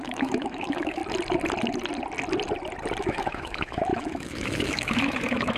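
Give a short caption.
Water rushing and gurgling around an underwater camera held beside a small electric trolling motor's spinning propeller.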